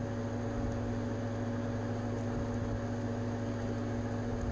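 Steady low mechanical hum of a running machine, with a few held tones over a faint hiss.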